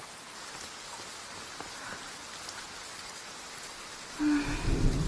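Steady rain falling. Near the end a low rumble of thunder comes in and the sound grows louder.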